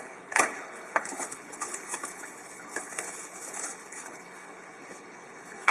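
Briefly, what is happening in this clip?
Clear plastic shrink-wrap being torn and peeled off a boxed trading-card tin, crinkling in irregular snaps, with the box clicking and tapping as it is handled.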